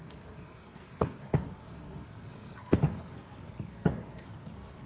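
Distant aerial fireworks shells bursting: about five separate booms, each with a short rumbling echo, two of them in quick succession about halfway through. Under them, insects trill at one steady high pitch.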